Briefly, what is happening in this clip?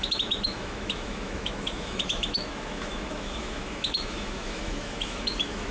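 Young European goldfinches chirping.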